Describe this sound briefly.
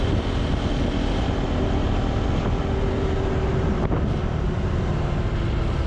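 Motorcycle engine running while riding, its pitch slowly rising and falling with speed, under steady wind rush on the microphone.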